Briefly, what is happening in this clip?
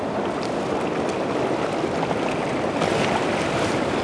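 Steady wash of sea water against a rocky shore, with a few faint ticks.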